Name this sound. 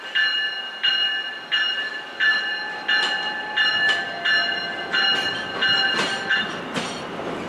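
passenger train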